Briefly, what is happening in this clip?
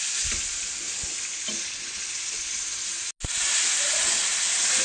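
Chicken pieces sizzling in hot ghee in a metal karahi while a spatula stirs them, with a few short clicks and scrapes of the spatula against the pan.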